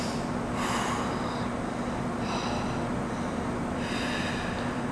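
A person breathing audibly into a close microphone during a standing stretch, four short hissy breaths about a second and a half apart, over a steady low hum.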